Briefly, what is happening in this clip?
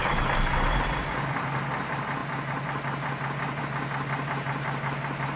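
Tractor engine running steadily.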